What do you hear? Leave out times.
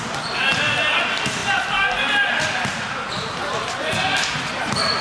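Volleyball rally in a large gym: players calling and shouting to each other over repeated sharp hits of the ball being passed, set and spiked.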